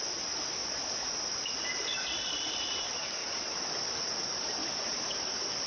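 Steady high-pitched drone of an insect chorus, with a few short bird chirps about one and a half seconds in.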